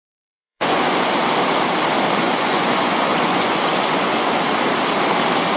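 A steady hiss of static-like rushing noise that starts abruptly about half a second in and cuts off suddenly near the end.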